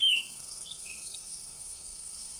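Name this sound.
bulbul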